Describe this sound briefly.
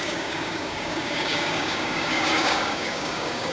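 Airbus A320 jet engines on final approach, running with a steady rushing noise and a faint high whine that swells slightly as the aircraft comes nearer.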